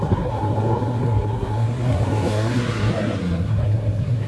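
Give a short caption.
Road traffic: motor vehicles running close by.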